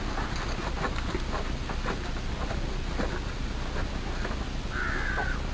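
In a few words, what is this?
bird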